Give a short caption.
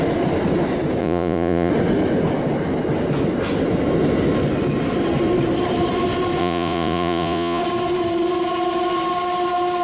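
Amtrak GE Genesis locomotive's K5LA five-chime horn sounding three blasts.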